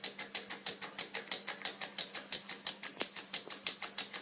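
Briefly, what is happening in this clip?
Small 3D-printed Stirling engine with glass syringe cylinders running with its cylinders horizontal.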